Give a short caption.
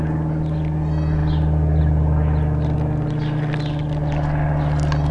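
Propane burner under a stock pot running with a steady low hum.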